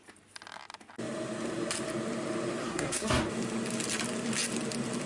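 A steady motor hum starts abruptly about half a second in and keeps running, with plastic crinkling, a few clicks and one low thump as a packet of bacon rashers is handled.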